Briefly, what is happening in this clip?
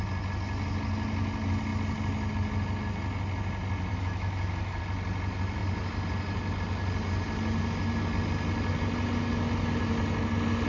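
Heavy diesel engine running steadily.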